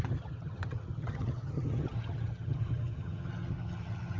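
Jet ski engine droning steadily and growing louder over the second half as another jet ski closes in, with wind buffeting the microphone.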